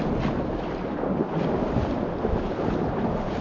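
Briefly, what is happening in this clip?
Shallow river water rushing and splashing around a capsized kayak and the people wading beside it, with gusts of wind buffeting the microphone.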